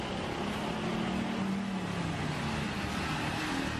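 Street traffic: a motor vehicle's engine running nearby, a low hum that dips slightly in pitch about halfway through, over the general noise of a busy street.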